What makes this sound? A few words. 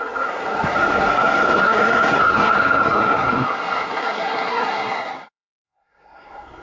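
train horn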